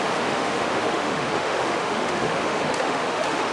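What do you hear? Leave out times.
Shallow, stony stream running steadily.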